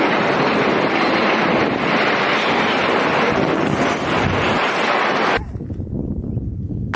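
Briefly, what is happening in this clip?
Demolition of concrete power-plant smokestacks by explosive charges: a rumbling roar as a chimney topples.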